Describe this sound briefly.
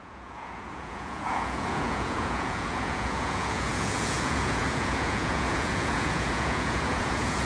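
Tokaido Shinkansen bullet train passing through the station at speed without stopping.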